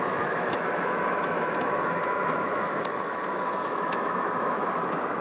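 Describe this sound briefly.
O-gauge model freight train of double-stack container cars rolling past on the track: a steady running rumble with faint scattered clicks of wheels over rail joints.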